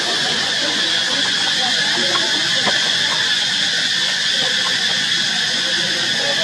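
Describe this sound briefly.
Steady, high-pitched chorus of insects droning without a break, with faint murmuring voices and a few small clicks underneath.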